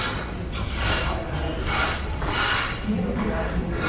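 A person breathing heavily close to the microphone, with a short hissy breath every half second to second.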